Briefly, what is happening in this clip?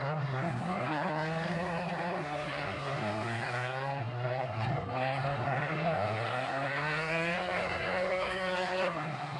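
Several old street cars racing on a dirt oval, their engines running hard and rising and falling in pitch as they accelerate and lift through the turns.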